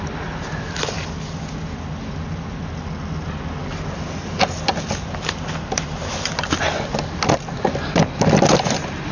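Clicks, snaps and knocks of handling and movement on dry twigs and leaf litter, with the camera being moved. They come thick from about halfway, with a loud knocking flurry near the end, over a steady low background hum.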